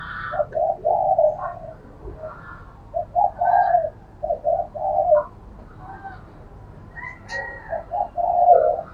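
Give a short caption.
Female spotted dove cooing in short repeated phrases of low coos, the call used to excite and draw in male doves. A few faint higher chirps sound between the phrases.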